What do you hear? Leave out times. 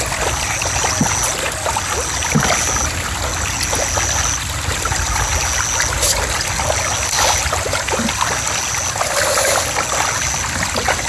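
Stinging catfish (deshi shing) splashing and plopping at the surface of a pond, short scattered splashes over a low steady rumble.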